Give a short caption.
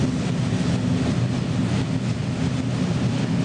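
Freight train of covered goods wagons rolling past close by: a steady, loud rumble of wheels on the rails.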